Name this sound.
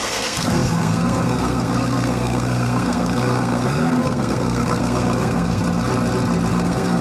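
car engine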